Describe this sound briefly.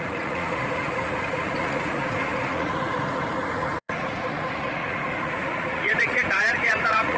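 Asphalt hot-mix plant machinery running steadily: the feeder belts, conveyors, vibrating screen and their electric drives make a continuous mechanical noise with a faint steady hum.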